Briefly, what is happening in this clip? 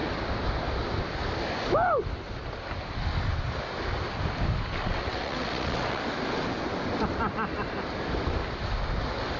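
Whitewater rapids rushing and splashing around a kayak, with wind buffeting the camera microphone in gusts.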